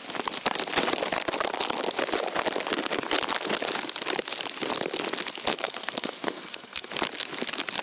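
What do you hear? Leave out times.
Heavy rain pouring down, a dense hiss full of close individual drop hits.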